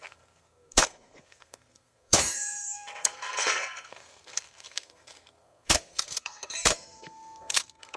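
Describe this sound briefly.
A string of irregularly spaced gunshots, with steel targets clanging and ringing on with a metallic tone when hit.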